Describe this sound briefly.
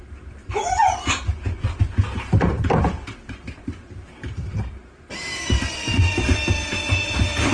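Automatic dog ball launcher whirring.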